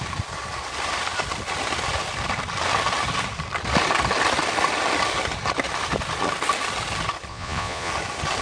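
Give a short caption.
Skis sliding and scraping over packed snow on a downhill run, with wind buffeting the microphone in an uneven rumble. A thin steady tone runs underneath.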